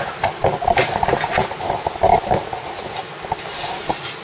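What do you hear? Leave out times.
Camera handling noise.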